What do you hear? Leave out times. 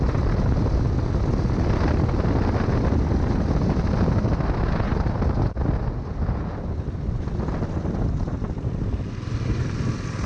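Go-kart's small gas engine pulling hard at full throttle on a top-speed run.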